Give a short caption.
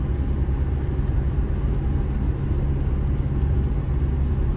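Steady low drone of a car's engine and tyres on a wet road, heard from inside the cabin while cruising at a constant speed.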